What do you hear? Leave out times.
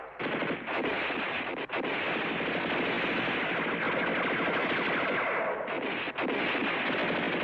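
Gunfire on an old film soundtrack: long, dense bursts of machine-gun fire with rifle shots, breaking off briefly a few times and starting up again.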